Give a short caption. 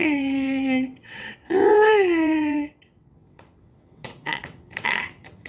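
A man making three drawn-out wordless vocal noises.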